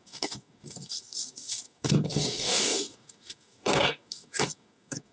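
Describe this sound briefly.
Trading cards being handled on a tabletop: soft flicks and taps as cards are shuffled through and the stack is set down.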